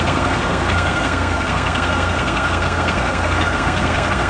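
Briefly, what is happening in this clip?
Heavy diesel road-paving machinery running steadily at a constant speed, with a steady high-pitched whine over the low engine rumble.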